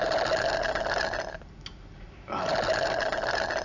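Long, loud slurp of a soft drink sucked up through a straw from a paper cup, in two long pulls with a short break about one and a half seconds in.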